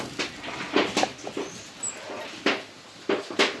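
Several short knocks and rattles as small monkeys clamber over a hanging plastic bucket and rope.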